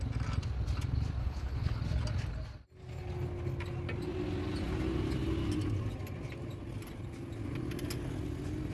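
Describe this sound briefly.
An engine running steadily at a low, even pitch, with light metallic clinks of tools.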